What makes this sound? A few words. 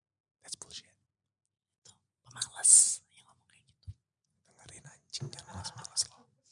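whispering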